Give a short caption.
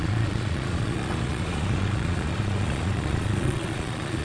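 Vehicle engine running steadily as it drives slowly along a gravel track, a continuous low drone with road noise over it.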